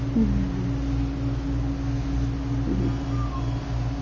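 Steady low mechanical hum with a constant droning tone. A faint short falling tone comes about half a second in.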